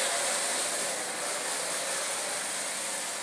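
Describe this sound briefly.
A small motorcycle engine running at idle.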